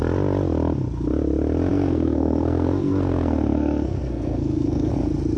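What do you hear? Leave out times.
Yamaha Warrior 350 quad's freshly rebuilt single-cylinder four-stroke engine running under load on its break-in ride, its pitch rising and falling as the throttle is worked.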